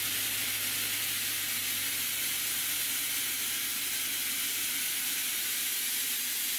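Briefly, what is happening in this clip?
Polypropylene multifilament spinning line running: a steady hiss with a low hum underneath.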